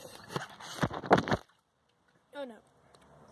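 Lemonade being drunk straight from a plastic bottle: a few knocks and loud gulping, slurping noises that cut off abruptly a little under one and a half seconds in.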